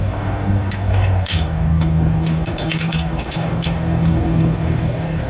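Sharp metal clicks and clacks of cable ends and alligator clips being handled on a deep-cycle battery's terminals: one louder click about one and a half seconds in, then a cluster of lighter clicks. A low steady hum runs underneath.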